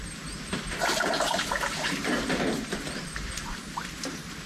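Rain falling and dripping in scattered ticks and patters, with a louder, rougher burst of sound from about one to three seconds in.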